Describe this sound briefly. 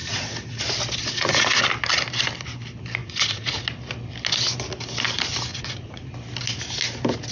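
A sheet of white paper being folded and creased by hand into pleats.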